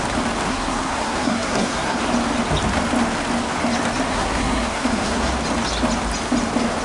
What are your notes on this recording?
Heavy rainfall all over the day in Pirovac, raindrops dripping on the roof and against the windows